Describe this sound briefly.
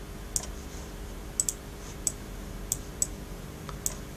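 Computer mouse buttons clicking: about a dozen short, sharp clicks at irregular intervals, some in quick pairs, over a faint low steady hum.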